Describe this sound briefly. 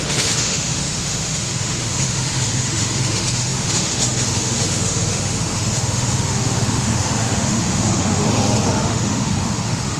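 Steady low rumbling background noise.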